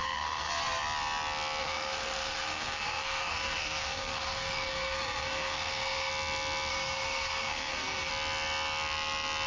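Electric pet hair clipper switched on, running with a steady buzz for about ten seconds, then switched off.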